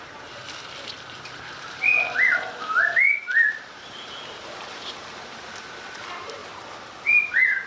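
A songbird whistling a short phrase of four or five gliding notes, sung twice about five seconds apart.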